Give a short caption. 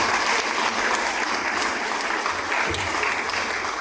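Audience applauding.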